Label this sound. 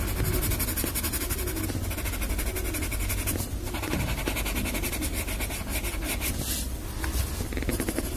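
blending stump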